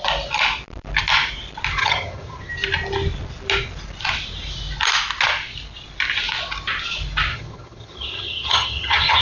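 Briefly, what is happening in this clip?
Irregular clicks and knocks of a Makita cordless drill's plastic housing being picked up and handled.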